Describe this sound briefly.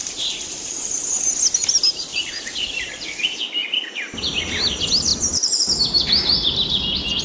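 Birds chirping and singing.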